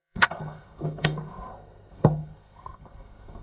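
Light handling noise as knitted pieces and yarn are moved about on a table: soft rustling with three sharp clicks or knocks about a second apart. A brief dropout to silence comes just after the start.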